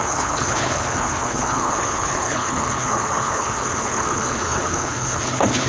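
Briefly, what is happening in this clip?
Insects trilling steadily at a high pitch.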